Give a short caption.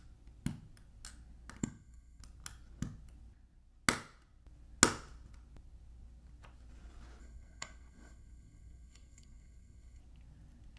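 LEGO bricks being pressed together and handled: irregular sharp plastic clicks and snaps.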